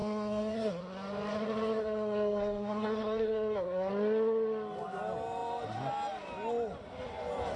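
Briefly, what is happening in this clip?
M-Sport Ford Fiesta World Rally Cars at racing speed on a snow stage, their turbocharged four-cylinder engines revving up and dropping back again and again through gear changes.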